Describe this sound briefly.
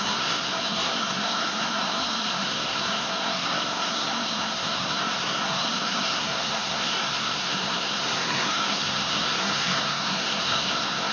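Shark Navigator upright vacuum running steadily, its hose wand sucking debris out of an opened cloth vacuum bag.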